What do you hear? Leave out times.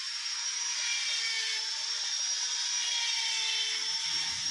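Electric power tool running with a steady high whine.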